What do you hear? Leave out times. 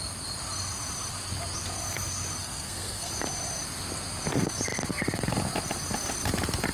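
A steady chorus of tropical insects.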